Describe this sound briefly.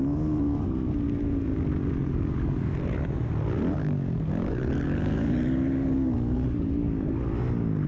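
Supermoto racing motorcycle engines revving up and down as the bikes accelerate and brake through the track.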